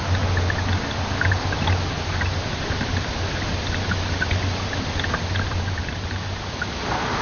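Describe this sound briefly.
Shallow river running over rocks: a steady rush of water with many small splashes and trickles, over a low steady hum.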